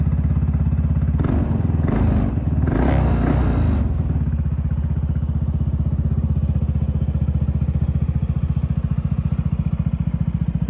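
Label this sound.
scooter engine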